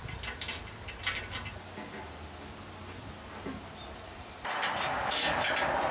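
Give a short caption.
Light metallic clicks of a hand screwdriver turning set screws in a galvanized pipe fitting, a few at a time over a steady background hiss.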